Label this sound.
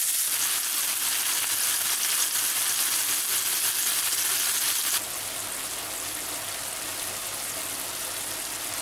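frying food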